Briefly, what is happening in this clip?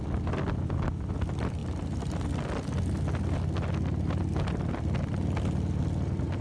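Motorcycle engine running steadily at road speed, heard from the pillion seat, with wind buffeting the microphone.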